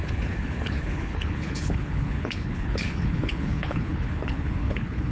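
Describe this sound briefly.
Steady low rumble of idling buses in a bus station yard, with scattered light clicks and knocks of footsteps as someone walks between the buses and steps aboard.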